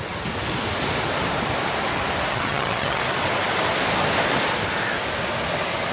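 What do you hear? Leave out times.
Steady rush of small waves breaking on a sandy beach, with wind buffeting the microphone.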